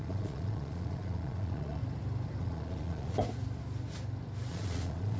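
A washing machine drying clothes runs with a steady, pulsing low hum. A single sharp knock about three and a half seconds in.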